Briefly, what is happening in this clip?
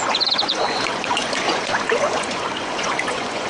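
A river in flood running with a steady rush of water.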